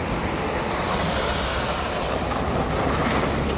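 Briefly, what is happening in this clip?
Road traffic.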